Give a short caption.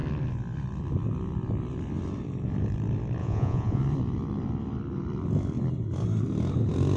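Pit bike engines revving on a dirt track, pitch rising and falling as the riders open and close the throttle and shift.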